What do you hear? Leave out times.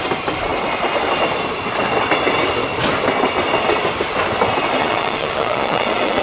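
Freight train of Koki 106 container flatcars rolling past, wheels clattering in a steady clickety-clack over the rail joints amid continuous wheel-on-rail rumble, with a few sharp clicks.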